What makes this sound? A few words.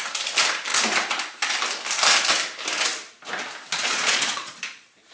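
plastic bag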